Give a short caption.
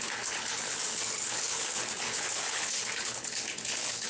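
Chocolate chips being poured out of a plastic bag into a mixing bowl: a dense, continuous rattle of many small pieces sliding and falling.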